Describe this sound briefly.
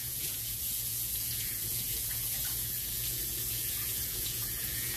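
Kitchen faucet running into a sink while hands are washed.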